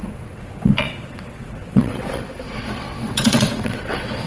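Torque wrench ratcheting faintly on the drive clutch bolt as it is tightened toward 26 foot-pounds: a couple of single clicks and knocks, then a quick run of ratchet clicks about three seconds in.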